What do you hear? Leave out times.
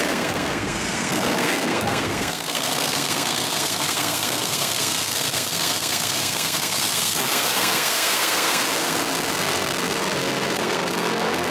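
Drag-racing engines running at full power.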